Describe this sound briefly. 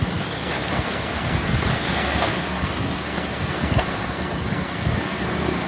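Engine of the vehicle being ridden in, running steadily while under way, with road noise.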